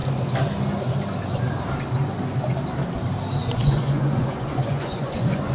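Aquarium filter running: water trickling and splashing into the tank over a steady low hum.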